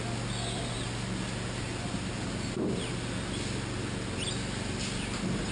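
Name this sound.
knock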